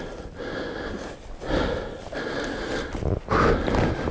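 A person breathing hard after exertion, with noisy breaths and one loud exhale about three seconds in.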